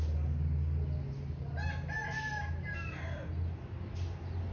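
A rooster crowing once, a pitched call of a few held notes that falls away at the end, about two seconds in, over a steady low hum.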